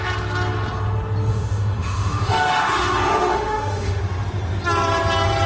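Diesel freight locomotive's air horn sounding a chord of several notes in three blasts: one fading out about one and a half seconds in, another starting about two seconds in, and a third about four and a half seconds in, over the steady low rumble of the train.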